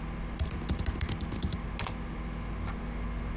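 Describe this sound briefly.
Typing and clicking on a computer keyboard.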